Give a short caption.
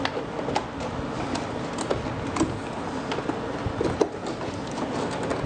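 Irregular clicks, ticks and rustling as hands pull and work wiring loose inside a composite RC jet's fuselage, over a steady background hiss.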